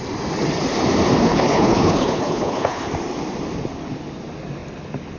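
Shallow ocean surf washing in around the wader: a wave rushes up, loudest about one and a half seconds in, then the fizzing foam slowly fades away.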